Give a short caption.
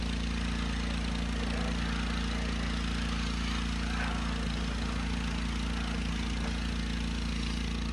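Engine-driven pressure washer running steadily while its jet sprays water onto a car's wheel and body, a constant motor hum under the hiss of the spray.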